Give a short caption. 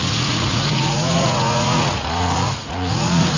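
Brush cutter clearing grass along a hedge, its small engine running at high revs with the pitch swinging up and down as the cutting head takes load.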